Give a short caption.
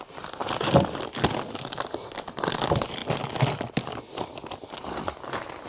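The plastic vapor-barrier wrap of an insulation blanket crinkling and crackling irregularly as gloved hands press and tuck the blanket into place.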